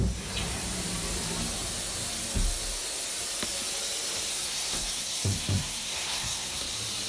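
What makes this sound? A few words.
running water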